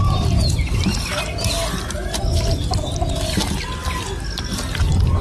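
Soft wet squishing and low thuds of hands kneading raw chicken legs in a thick masala marinade in a metal bowl. Faint short bird calls run through it in the background.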